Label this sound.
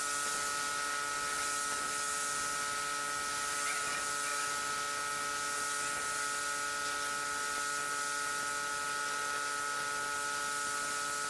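spray gun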